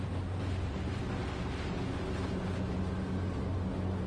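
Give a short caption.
Sportfishing boat's engine running with a steady low drone under the rush of churning water, spray and wind.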